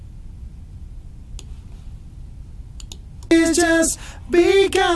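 A few faint mouse clicks, then from about three and a half seconds in, playback of layered harmony backing vocals singing held notes, with their low end rolled off by a high-pass filter.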